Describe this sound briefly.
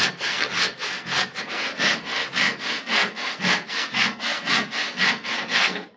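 Handsaw ripping along a beech board in a steady rhythm of quick push-pull strokes, resawing it to thickness.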